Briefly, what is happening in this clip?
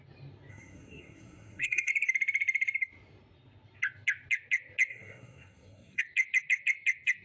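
Yellow-vented bulbul calling: loud clusters of short, sharp chirps.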